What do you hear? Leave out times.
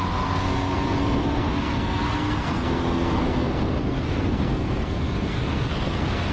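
BMW motorcycle cruising at road speed in third gear: steady engine hum under heavy wind rush over the microphone.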